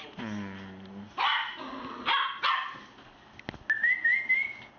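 Shetland sheepdogs barking: a few sharp, loud barks in the first half. A low steady tone comes before them, and a thin high tone rising in small steps follows near the end.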